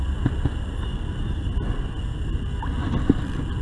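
Low, steady rumble of wind on the microphone with faint water sounds around a kayak, and a few faint clicks.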